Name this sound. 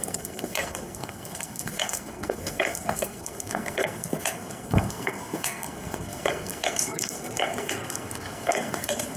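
handling noise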